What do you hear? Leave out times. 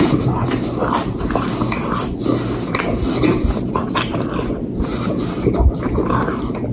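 A person biting into and chewing a slice of thin, crispy-crust pizza, with quiet, irregular crunching.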